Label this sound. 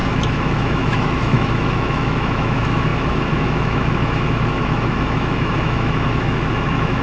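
SUV engine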